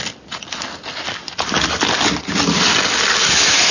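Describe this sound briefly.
Stiff, old yellowed wrapping paper crinkling and tearing as it is unfolded from around a saw chain, in long stretches of dense crackling.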